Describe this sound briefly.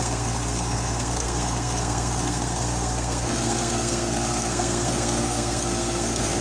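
Wheat thresher running steadily, powered by a Belarus 510 diesel tractor, with a continuous engine-and-machinery hum.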